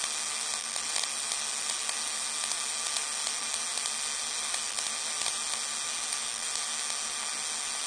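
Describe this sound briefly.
High-voltage corona discharge in a homemade ozone generator: a steady electrical hiss with several fixed high tones and irregular sharp crackles.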